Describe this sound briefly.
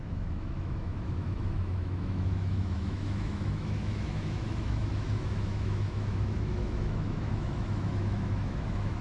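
Steady city road traffic.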